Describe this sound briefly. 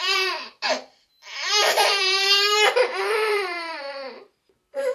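A feverish one-year-old baby crying in long, high wails.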